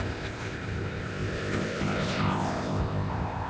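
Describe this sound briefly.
A road vehicle passing close by on a city street.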